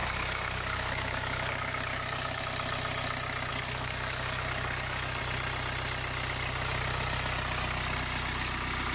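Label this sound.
diesel engine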